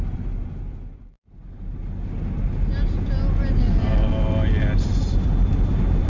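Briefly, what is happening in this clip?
Land Rover Discovery 2 driving at road speed, heard from inside the cab: a steady low engine and tyre drone with road noise.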